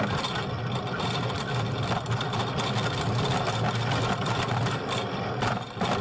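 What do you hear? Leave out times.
Steady, loud street noise of motor traffic with engines running, heard from a bicycle moving along city roads.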